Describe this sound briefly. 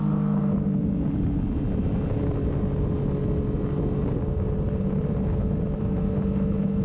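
Sport motorcycle engine heard from onboard at track speed.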